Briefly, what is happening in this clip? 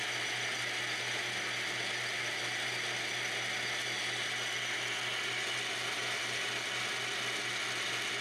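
South Bend Model A heavy 10-inch engine lathe running steadily under power: a continuous mechanical whir over a low hum with a fast, even rattle.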